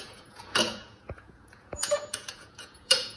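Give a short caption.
A metal ladle stirring cooked chicken chukka in a pressure cooker pot.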